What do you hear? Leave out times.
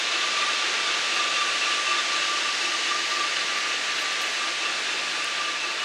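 Steady machinery noise: an even rushing sound with a constant high-pitched whine running through it.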